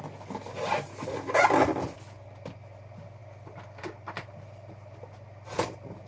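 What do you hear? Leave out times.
Large cardboard box being handled and slid across a desk.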